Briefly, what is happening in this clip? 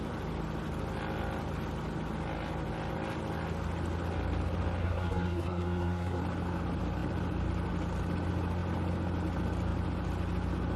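Piston engine and propeller of a single-engine light airplane, heard from inside the cabin, running steadily.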